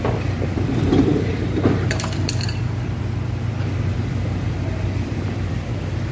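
Steady low mechanical hum, with a brief cluster of light metallic clinks about two seconds in.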